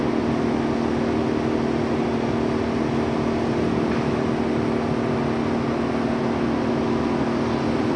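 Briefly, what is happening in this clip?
Steady, loud machine engine running.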